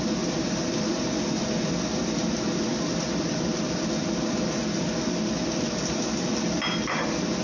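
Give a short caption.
Bok choy and mixed vegetables stir-frying in a pan: a steady sizzle.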